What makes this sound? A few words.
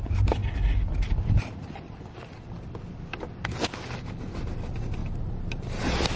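car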